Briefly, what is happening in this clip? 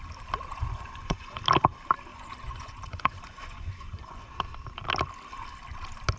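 Water splashing and sloshing in irregular bursts, with occasional sharper splashes or knocks, over a faint steady whine.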